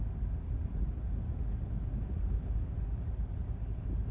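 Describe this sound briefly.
Tugboat's diesel engines running steadily while underway, a constant low drone with no change in pitch or level.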